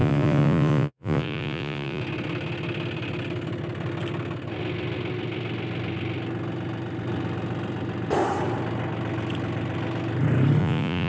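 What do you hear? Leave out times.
John Deere 5105 tractor's three-cylinder diesel engine running steadily under load, heard from the driver's seat while it pulls a mouldboard plough.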